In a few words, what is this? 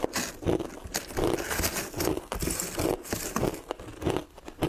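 ice chewing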